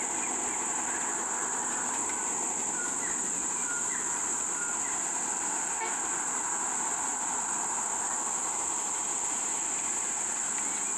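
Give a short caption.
A steady, high-pitched chorus of insects.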